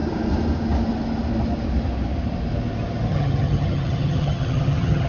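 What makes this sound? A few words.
tram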